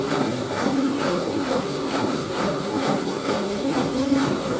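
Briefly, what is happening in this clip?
Siemens Siwamat IQ 716 front-loading washing machine running.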